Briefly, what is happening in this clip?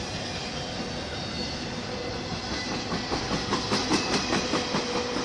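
Norfolk Southern freight train rolling past at close range.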